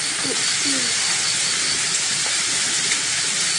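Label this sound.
ambience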